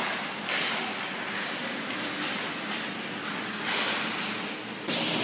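Ice hockey game in play: a steady hiss of skates on the ice, broken by sharp knocks of stick and puck about a second in and again near the end. The last knock is the loudest and rings on briefly, like a puck hitting the boards.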